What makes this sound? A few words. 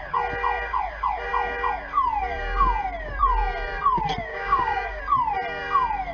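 car alarm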